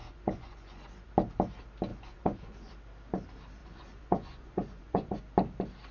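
Marker pen writing on a whiteboard: a string of short, irregular strokes and taps as letters are written out.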